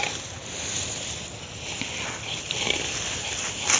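Dry, ripe wheat stalks rustling faintly as they are cut by hand, with a few soft irregular crunches over a steady high hiss.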